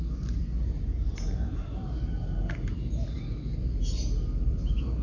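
Handling noise from a plastic headlamp turned over in the hand: about four light clicks and scrapes over a steady low rumble.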